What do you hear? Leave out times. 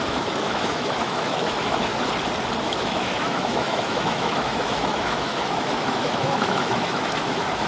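Shallow rocky river rushing over and around boulders: a steady, unbroken wash of running water heard right beside the rapids.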